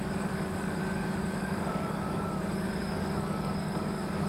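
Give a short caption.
DJI F550 hexacopter's six brushless motors and propellers humming steadily in flight, heard from a camera mounted on the frame. A strong low drone carries higher tones that drift slightly in pitch as the motor speeds change.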